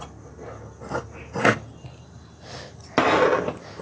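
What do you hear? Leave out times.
Tailor's shears snipping through fabric in a run of short cuts, the blades clicking as they close.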